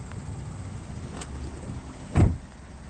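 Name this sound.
car door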